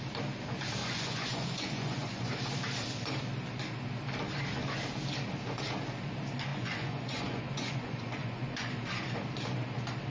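Spiced beef curry frying in a pan on a gas burner while a metal ladle stirs and scrapes it, with frequent clicks of the ladle against the pan. A steady low hum runs underneath.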